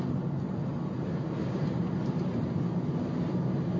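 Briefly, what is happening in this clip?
Steady low drone of a car driving, road and engine noise heard from inside the cabin, with a few faint sharp ticks.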